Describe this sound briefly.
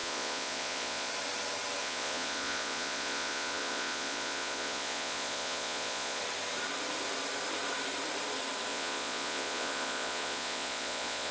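Belt grinder running with a steel sword blade pressed against the abrasive belt: a steady rasping grind over a whine from the machine.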